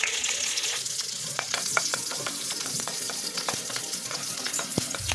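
Cumin, bay leaves, cloves, cardamom and green chillies sizzling and crackling in hot oil in a frying pan, stirred with a wooden spatula.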